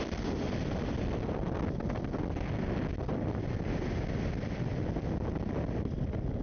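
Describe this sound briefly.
Wind rushing over a camera microphone in skydiving freefall.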